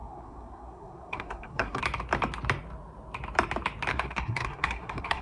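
Typing on an Mstone mechanical keyboard with 45 g milky switches: quick runs of key clicks that start about half a second in, pause briefly in the middle, then resume.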